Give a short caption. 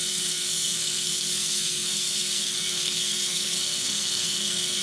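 Cordless drill-driver spinning a 120-grit hook-and-loop sanding disc at full speed while a hard-steel (over 60 HRC) knife blade is held against it. The motor whine stays steady, with the continuous hiss of the abrasive grinding the steel over it.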